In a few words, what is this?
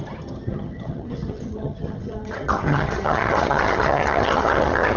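applause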